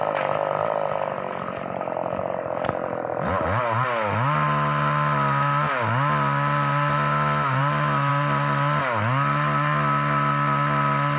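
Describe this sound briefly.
Chainsaw cutting into a standing tree trunk.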